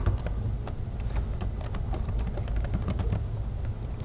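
Computer keyboard keys clicking in quick, irregular keystrokes as a word is typed.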